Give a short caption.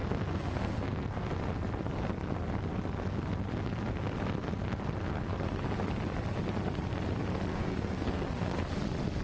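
DJI quadcopter drone's motors and propellers buzzing steadily, picked up by the drone's own onboard camera, with a steady low hum under the noise.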